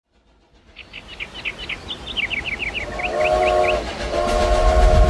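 Steam locomotive sound: after a second of silence and a run of high chirps, a steam whistle blows twice, the second blast held long, over a low rumble that grows louder.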